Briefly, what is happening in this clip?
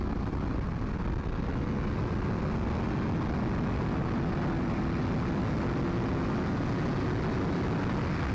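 Aprilia Tuono V4 Factory's V4 engine pulling hard under acceleration.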